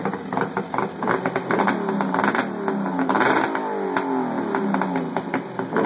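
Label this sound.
snowmobile engine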